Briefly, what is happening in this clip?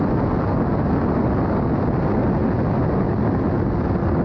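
Heavy wind rush on an action-camera microphone at motorway speed, over the steady drone of a Suzuki GSX-R 750 K9's inline-four engine cruising in a high gear. The engine note creeps up slightly.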